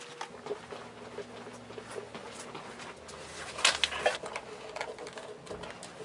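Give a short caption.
Scattered light clicks, knocks and rubbing of handling noise as someone moves about with a handheld camera, over a faint steady hum.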